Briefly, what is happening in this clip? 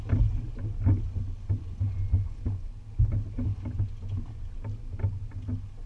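Low rumble aboard an offshore fishing boat, with irregular knocks and clicks from gear and the hull.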